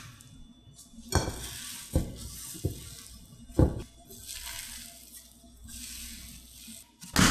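Hands punching down and pulling risen yeast bread dough in a glass bowl to degas it: a few soft dull thuds and the sticky, stringy dough tearing away from the bowl. Near the end comes a single heavier thud as the dough ball lands on a silicone mat.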